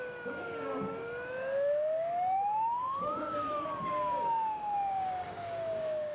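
A siren wailing: its pitch sinks for about a second, climbs for about two and a half seconds, then sinks slowly again. Crowd voices are faint underneath.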